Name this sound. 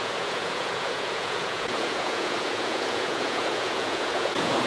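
stream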